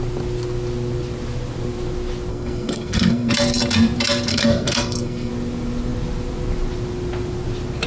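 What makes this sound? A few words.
ceiling fan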